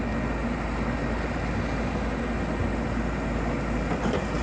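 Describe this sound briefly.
Hidromek backhoe loader's diesel engine running steadily while its rear bucket digs out a streambed.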